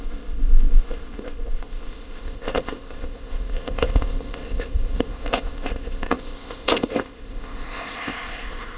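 Clicks and knocks of hard plastic as the air-filter cover of a riding mower's engine is handled and a panel-type air filter is set in its housing, with a cluster of knocks about seven seconds in. A low rumble of wind on the microphone runs under it.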